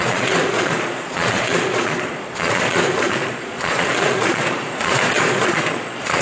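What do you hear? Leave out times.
Fully automatic flat face-mask machine running in production.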